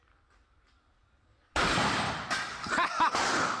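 Handgun shots on an outdoor range: three loud shots in quick succession starting a little under halfway in, each with a short echoing tail.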